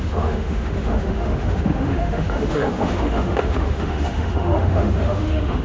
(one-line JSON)
{"title": "Old open market, Bałuty, Łódź, Poland", "date": "2012-04-06 13:45:00", "description": "binaural walk-through of the old open market in Baluty. Made during a sound workshop organized by the Museum Sztuki of Lodz.", "latitude": "51.79", "longitude": "19.45", "altitude": "206", "timezone": "Europe/Warsaw"}